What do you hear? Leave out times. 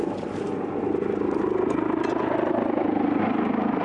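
Los Angeles City Fire Department firefighting helicopter flying low overhead.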